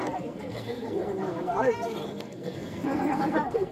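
Speech: stage dialogue spoken in Tamil by the performers, with short pauses between phrases.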